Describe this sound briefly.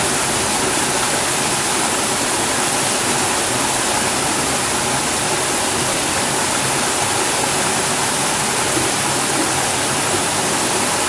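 Small mountain stream flowing steadily over a low rocky cascade into a pool, a constant babbling rush of water.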